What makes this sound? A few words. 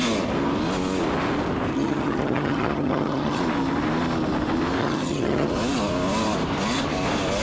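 dirt bike engine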